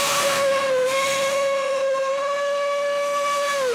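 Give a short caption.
A Red Bull Formula 1 car's 2.4-litre Renault V8 is held at high, screaming revs while the car spins donuts with its rear wheels spinning.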